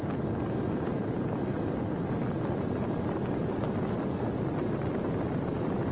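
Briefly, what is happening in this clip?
Steady airflow rush over the onboard camera's microphone of a Mini Talon FPV plane in flight, mixed with the even drone of its electric pusher motor and propeller, with no change in pitch or level.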